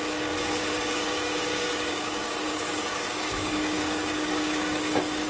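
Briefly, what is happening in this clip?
Benchtop pillar drill running, very noisy, as it bores dowel holes in wood.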